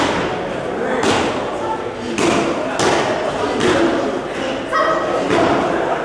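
Boxing gloves landing punches in a live bout: about seven sharp thuds at uneven intervals, roughly one a second, echoing in a large hall. Shouting from the corners and spectators runs underneath.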